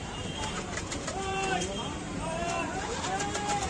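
People talking around a busy street food stall over a steady low rumble of street traffic, with short crackles of plastic carry bags being handled, more of them in the second half.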